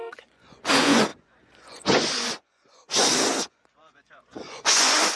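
Four short puffs of breath blown right against the camera's microphone, about a second apart, to clear ice from the lens.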